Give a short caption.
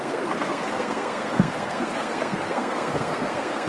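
Shallow river water running steadily over rocks and small rapids.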